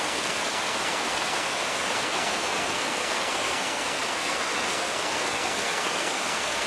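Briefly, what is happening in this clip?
Steady rush of a rocky stream spilling over small cascades among boulders.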